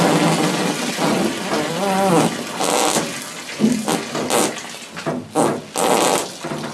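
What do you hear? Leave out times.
Horse passing gas.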